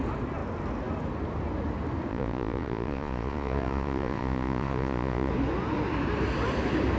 Freiham Bf., München, Deutschland - morning traffic Bodenseestrasse
Dense morning traffic in the Wild-West-Munich